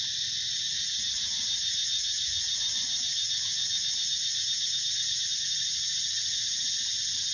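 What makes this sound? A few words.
insect chorus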